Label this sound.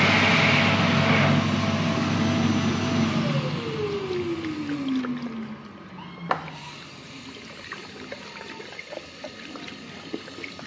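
hand dryer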